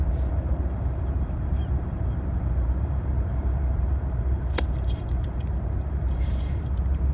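Steady low outdoor rumble, with one sharp click about four and a half seconds in.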